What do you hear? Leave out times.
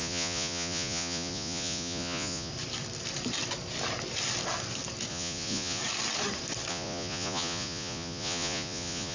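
Long grass stems for thatch rustling and crinkling in the hands as they are gathered into a bundle and bound onto a bamboo strip, with dry leaf litter crackling underneath; irregular handling noise that rises and falls in bouts.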